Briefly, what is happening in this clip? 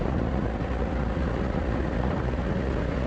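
Honda CBR500R's parallel-twin engine running at steady highway cruising speed, its note drifting slightly up and down, under heavy wind noise on the microphone.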